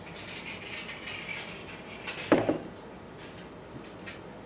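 A wooden flanging die and aluminum wing rib handled on a workbench: a light scrape of the parts sliding together, then one loud knock about two and a half seconds in as a die piece is set down, and a few faint ticks after.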